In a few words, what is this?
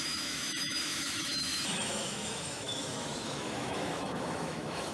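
turbine engine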